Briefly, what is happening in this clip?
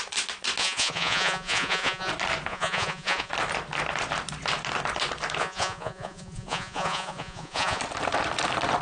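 Paint-filled bubble wrap being flattened with a rolling pin, its bubbles bursting in a dense, irregular run of pops and crackles.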